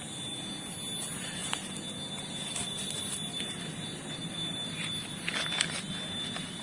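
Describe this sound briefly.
Black plastic seedling polybag crinkling and rustling in scattered bursts as it is pulled and torn away from the soil root ball of a durian seedling. A steady high-pitched tone sounds underneath.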